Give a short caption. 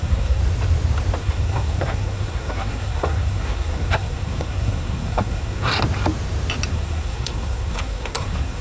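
Irregular light clicks and taps from a tool working the clamp bolts of a chainsaw mill fitted to a chainsaw bar, over low steady background noise.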